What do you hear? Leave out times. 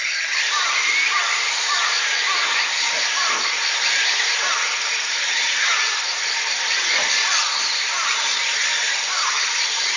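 Outdoor ambience of calling wildlife.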